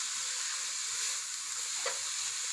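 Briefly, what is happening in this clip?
Mirepoix of grated carrot, diced onion and celery sizzling steadily in olive oil in a pot, being sautéd until soft, with a few light clinks and scrapes of a metal spoon stirring it.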